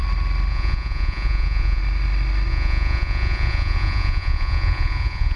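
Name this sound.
motorcycle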